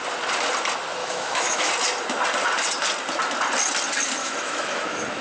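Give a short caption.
TTC CLRV electric streetcars running on street track among passing cars.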